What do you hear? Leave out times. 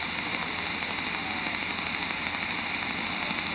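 Shortwave receiver in SSB mode on the 20-metre amateur band at 14177 kHz giving out steady hiss and static: the band noise of the channel between transmissions.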